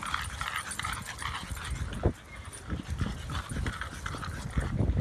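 A pack of leashed French bulldogs panting in quick, even breaths as they trot along. There is a sharp knock a little over one and a half seconds in and low rumbling bursts near the end.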